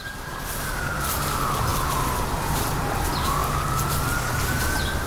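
Emergency vehicle siren in a slow wail, its pitch sliding down and then back up over about five seconds, over a steady low rumble.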